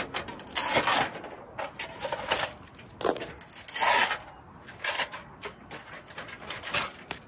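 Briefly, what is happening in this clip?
Thin titanium panels of a Pomoly T1 Mini folding wood stove clinking and rattling as they are unfolded and slotted together: a run of irregular light metallic clicks and clatters.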